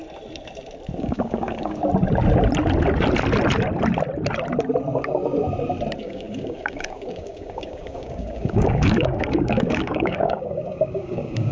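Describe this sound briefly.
A scuba diver breathing through a regulator, heard underwater.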